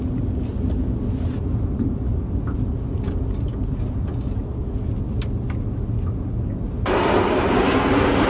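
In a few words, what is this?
jet airliner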